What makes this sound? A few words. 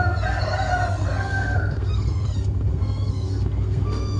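kitten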